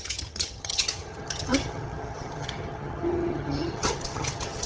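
Paper strip and crinkly wrapping crackling and rustling in a few sharp bursts as they are peeled off a plastic toy capsule, then quieter handling with an odd click.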